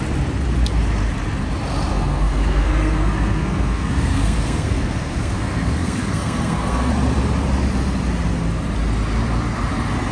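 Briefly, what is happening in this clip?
Road traffic noise on a city street.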